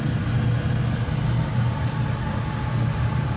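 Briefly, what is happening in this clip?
A steady low machine rumble that does not change, with faint steady tones above it.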